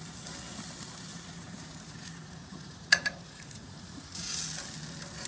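Chicken breasts sizzling on hot gas-grill grates as they are lifted off with metal tongs, with two sharp clacks of the tongs in quick succession a little past halfway. The sizzling hiss grows louder near the end.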